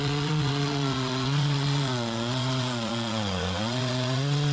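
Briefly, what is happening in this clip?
Gas chainsaw cutting into oak wood, its engine note dipping again and again as the chain loads in the cut.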